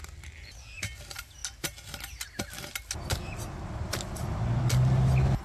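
Metal clicks and clacks as a steel folding camp shovel is unfolded and its hinge locked. Then the blade is driven into dry soil, with scraping crunches and knocks. A low drone swells under the digging and cuts off about five and a half seconds in.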